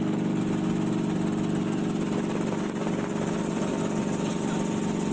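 Helicopter in flight heard from inside the cabin: its engine and rotor make a loud, steady drone of several even tones.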